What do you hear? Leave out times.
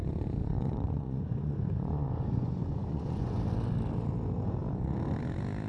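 Yamaha YFZ450 quad's single-cylinder four-stroke engine running as the quad is ridden across soft sand, with wind rushing past.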